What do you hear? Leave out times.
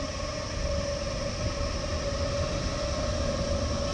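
NS DDZ double-deck electric train accelerating away from the platform.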